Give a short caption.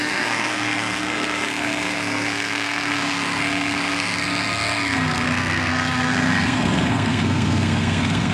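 Mud-bog pickup truck engines running hard at high revs, the engine pitch rising and falling as the throttle changes.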